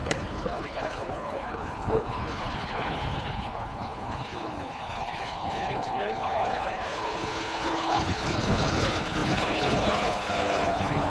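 Engine and propeller of a radio-controlled scale Cessna 152 model in flight: a steady droning tone whose pitch shifts as the plane moves across the sky, growing louder in the second half.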